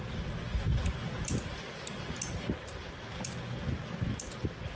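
Small metal parts of an oil pulse tool's pulse unit clicking as they are handled and fitted by hand into the cylinder: several light, sharp clicks at irregular intervals, with a soft handling thump about a second in.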